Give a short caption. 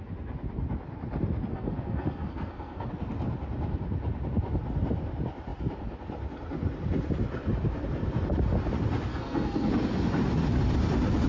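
Heritage train passing.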